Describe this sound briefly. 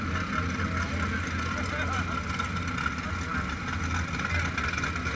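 A steady, unchanging low engine drone, with indistinct voices of people talking in the background.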